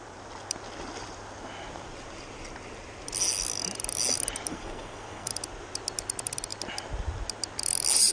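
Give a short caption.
The drag of a KastKing Zephyr 1000 spinning reel clicking as a hooked chinook salmon takes line. Short runs of rapid clicks come and go.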